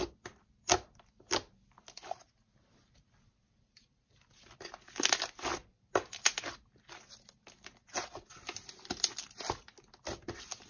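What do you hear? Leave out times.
Brown clay slime being squished, stretched and poked by hand: irregular sticky crackles and small pops in bursts, with short quiet pauses between.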